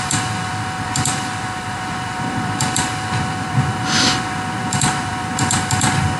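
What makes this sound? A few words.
computer mouse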